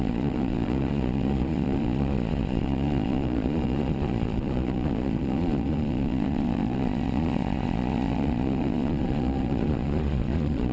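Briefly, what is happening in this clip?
Yamaha V Star 650's air-cooled V-twin running steadily at highway cruising speed, with wind rush on the microphone.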